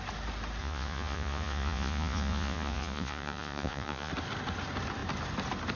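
Low engine and road hum of a car rolling slowly alongside a runner, fading about three seconds in. Through it come the footfalls of a runner weighed down by a heavily loaded pack, landing on the pavement.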